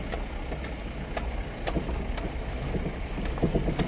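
Vehicle driving along a rough dirt track: a steady low rumble of engine and tyres, with scattered clicks and knocks and a louder cluster of knocks about three and a half seconds in.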